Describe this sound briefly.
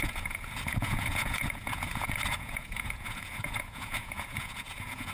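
Mountain bike rattling and knocking over a rough dirt downhill trail, picked up by a chest-mounted action camera, with frequent sharp knocks from the frame and bars over bumps.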